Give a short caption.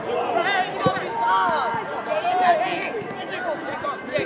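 Several voices of football players and spectators shouting and calling at once, overlapping throughout, with a few short sharp knocks among them.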